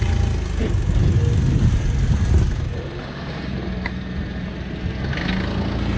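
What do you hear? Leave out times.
Jeep Wrangler's engine running at low revs while crawling over rock, the revs rising and falling with the throttle.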